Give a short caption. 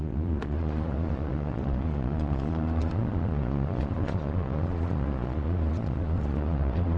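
Car engine idling with a steady low rumble.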